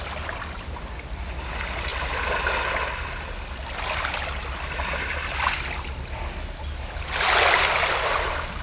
Torbay, UK - Calm Waves
Churchston Cove in Brixham. Calm waves recorded with a Tascam DR100 and DPA4060 microphones.